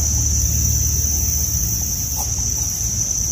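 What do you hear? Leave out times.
Insects trilling steadily at a high pitch, with a low rumble underneath and a few faint taps.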